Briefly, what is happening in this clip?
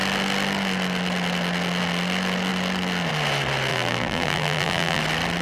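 Kawasaki Brute Force 650 ATV's V-twin engine under way on a dirt track, its note holding steady for long stretches and dropping and climbing back several times as the throttle is let off and reopened around the jumps.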